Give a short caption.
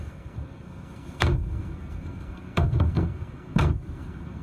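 Wooden locker door in a sailboat cabin being handled and shut: a few dull knocks.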